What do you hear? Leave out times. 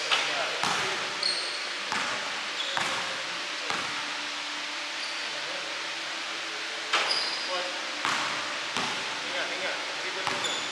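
Basketball bouncing on a hardwood gym floor in irregular runs of bounces as a player shoots around, echoing in the large hall, with short high squeaks and a steady hum underneath.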